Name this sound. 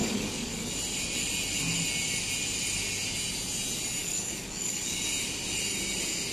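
factory machinery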